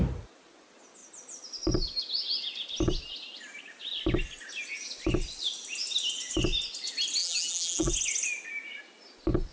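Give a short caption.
Birds chirping and twittering throughout.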